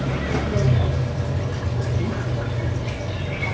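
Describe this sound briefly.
Steady bubbling from an aquarium air stone.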